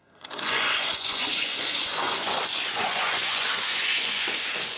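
Two die-cast Matchbox toy cars rolling at speed down a plastic race track, a steady rushing rumble of small wheels on the track that starts about half a second in and fades away near the end.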